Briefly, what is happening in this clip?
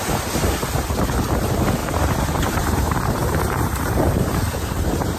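Wind buffeting the microphone over the rush of water and breaking waves around a sailboat under way in rough seas.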